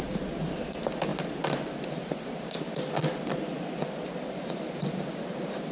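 Fingers pressing and smoothing a vinyl sticker onto a fridge door: a scatter of light clicks and crackles, most of them between about a half and three and a half seconds in.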